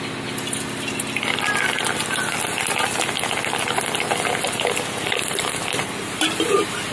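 A green pea rice papad frying in hot vegetable oil in an aluminium kadai: crackling and popping from about a second in, as the papad puffs up, dying down near the end.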